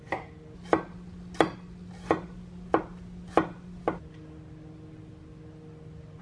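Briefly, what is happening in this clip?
Chef's knife chopping garlic cloves on a wooden cutting board.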